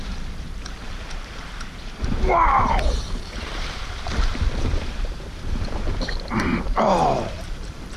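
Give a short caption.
Wind rumbling on the microphone over the wash of shallow water as a lure is retrieved.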